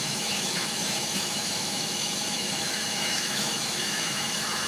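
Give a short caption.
Thin stream of water running from a bathtub faucet, a steady hiss, with scattered short ticks and splashes as the stream hits the bird and the tub.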